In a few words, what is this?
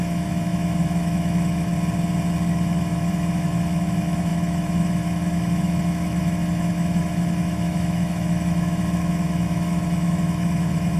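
airplane engine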